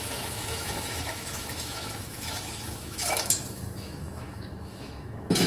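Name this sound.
pouring water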